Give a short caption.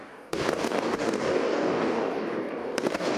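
Firework cake display firing a dense, continuous barrage of shots and bursts.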